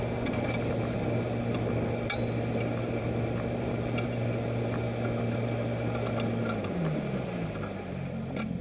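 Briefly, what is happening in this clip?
1971 Evinrude 6 hp two-stroke twin outboard running at a steady cruising speed.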